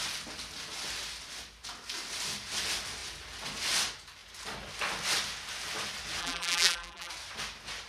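Rustling and crinkling of a bicycle bag's storage cover as the bag is handled and taken out of it, in uneven surges that die down near the end.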